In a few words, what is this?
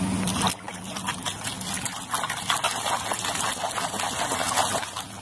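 water splashing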